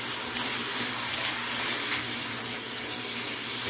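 Grated carrot cooking in a frying pan: a soft steady sizzling hiss, with a few light scrapes of a wooden spoon stirring it.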